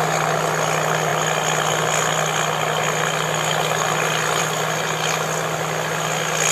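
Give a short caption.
Tracked combine harvester running steadily as it cuts, its engine giving a constant hum with a steady low tone, growing gradually fainter as the machine moves off.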